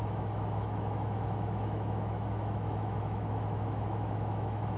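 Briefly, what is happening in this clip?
Steady low drone of an idling truck engine, heard from inside the cab, with a strong, even hum and no change in pitch or level.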